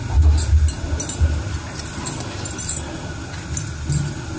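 Scattered light metallic clinks and ticks, with a few soft low thumps in the first second and a half.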